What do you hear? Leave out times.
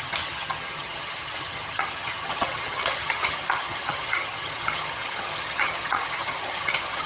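Wooden spatula stirring and scraping chicken and vegetables stir-frying in a metal karahi, with a soft sizzle and scattered light taps against the pan.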